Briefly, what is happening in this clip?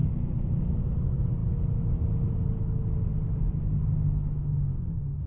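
Car engine running steadily at low revs.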